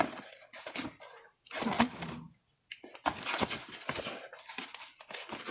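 Tight parcel wrapping being crinkled and torn open by hand, in rough bursts of crackling with a short break about halfway through.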